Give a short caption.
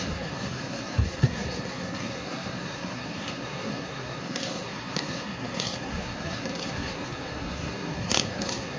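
A knife filleting a whole salmon on a plastic cutting board: faint scraping and slicing along the fish with scattered small clicks and a few soft knocks, over a steady room hum.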